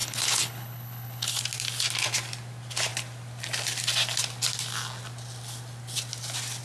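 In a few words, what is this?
wrapping paper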